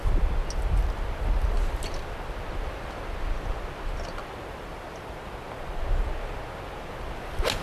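A single sharp strike of a 9-iron hitting a golf ball, about seven seconds in, over a steady rumble of wind on the microphone.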